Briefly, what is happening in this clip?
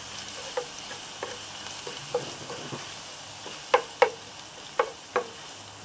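Thinly sliced ginger sizzling in hot oil, being stir-fried until aromatic, with a utensil knocking and scraping against the pan at irregular moments as it is stirred.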